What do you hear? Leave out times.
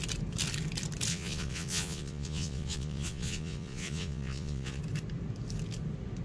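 Foil trading-card pack wrapper crinkling and tearing as it is ripped open.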